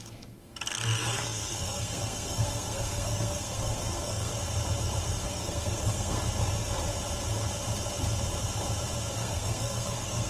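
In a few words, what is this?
electric spinning wheel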